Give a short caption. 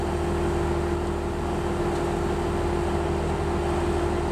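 A heavy Class C tow truck's engine idling steadily, a constant low drone with a steady hum.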